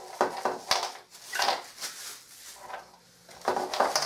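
Packing paper crinkling and rustling as it is pulled off a small wooden toy, with a few light clacks of wooden parts knocking together. The crinkling gets denser near the end.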